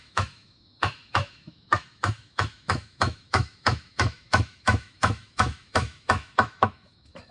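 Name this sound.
chopping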